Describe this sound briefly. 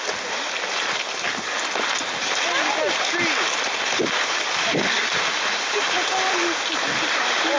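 Steady swishing hiss of cross-country skis sliding and pushing on snow.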